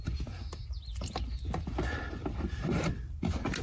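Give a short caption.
Plastic interior trim of a car's footwell and lower door panel being pulled and handled by hand: scattered clicks and knocks of plastic.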